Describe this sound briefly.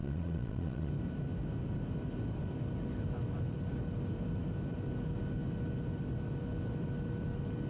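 Steady cabin noise of a Boeing 737-800 descending on approach, heard from a seat over the wing. There is a low rush of airflow and the hum of its CFM56-7B turbofan engines, carrying several steady whining tones.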